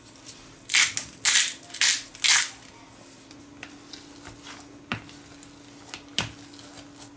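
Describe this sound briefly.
Metal wire potato masher mashing boiled potatoes in a ceramic pot: irregular knocks and clinks of the masher against the pot.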